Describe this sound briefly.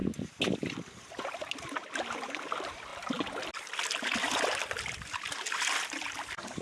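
Water splashing and sloshing as metal cooking pots are scrubbed and rinsed in a shallow stream.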